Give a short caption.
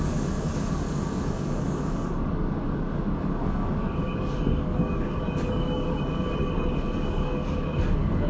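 Tokyo Metro 02 series subway car running, heard from inside the car: a steady rumble of wheels on rail.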